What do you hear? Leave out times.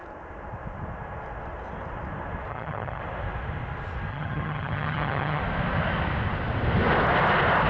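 Boeing 787-9 Dreamliner's twin turbofan engines at takeoff thrust, a rumble and roar that grows as the airliner rolls down the runway and lifts off.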